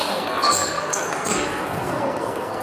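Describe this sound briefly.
Table tennis balls striking bats and tables in a large hall: short, sharp ticks, some with a brief high ring, come from a rally at the near table and from other tables at once.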